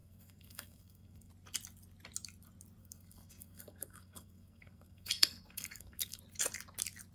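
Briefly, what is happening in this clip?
A person chewing and biting calzone crust close to the microphone.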